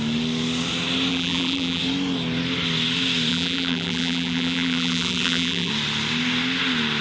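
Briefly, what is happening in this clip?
John Deere 4650-based Pro Stock pulling tractor's diesel engine at full throttle dragging a weight sled.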